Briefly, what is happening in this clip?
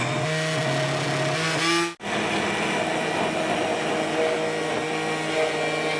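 Countertop electric blender running, churning a thick mixture of frozen banana, milk and ice.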